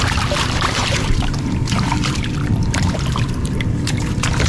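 A hooked sheepshead thrashing at the water's surface beside the boat: irregular splashes and spatter over a low steady rumble.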